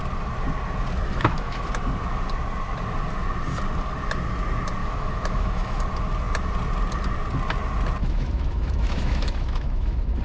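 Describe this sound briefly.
Car driving, heard from inside the cabin: a steady low rumble of engine and road with scattered knocks and rattles.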